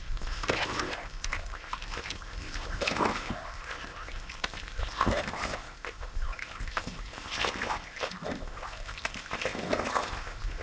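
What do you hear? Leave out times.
Kayak paddle strokes in calm sea water.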